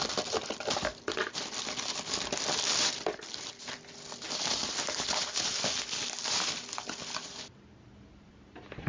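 Crinkling and crumpling with many small sharp crackles, as of a wrapper being crushed and handled; it stops abruptly near the end.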